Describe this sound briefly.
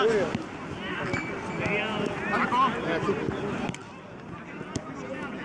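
Shouts and calls of footballers during play, with no clear words, over open-air background noise. A few sharp knocks of the ball being kicked stand out.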